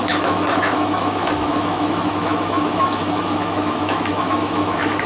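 Steady background hum and hiss, with a few faint light clicks from a plastic bottle and rubber balloon being handled as the balloon is stretched over the bottle's mouth.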